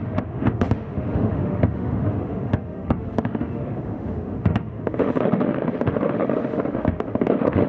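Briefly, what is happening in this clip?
Fireworks display.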